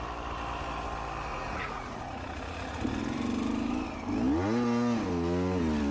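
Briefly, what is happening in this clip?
Beta 200RR two-stroke enduro motorcycle engine revving up and down in quick, repeated throttle bursts while crawling through a tight, rutted trail.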